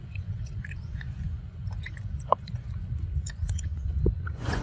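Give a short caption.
A macaque biting into and chewing ripe mango flesh.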